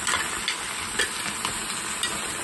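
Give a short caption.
Canned tuna with diced bell peppers and onion frying and sizzling in a nonstick frying pan while being stirred with tongs, with many small scattered clicks.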